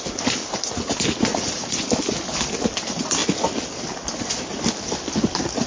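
Horse hooves clip-clopping on a trail: irregular hoof strikes, several a second.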